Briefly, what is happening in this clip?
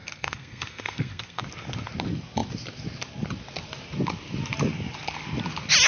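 Hoofbeats of horses running on a dirt trail, heard from the saddle as a quick, uneven run of knocks.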